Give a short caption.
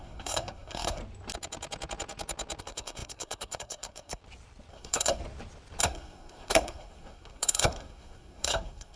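Ratchet wrench working a bolt loose. Single sharp metal clicks and knocks come first.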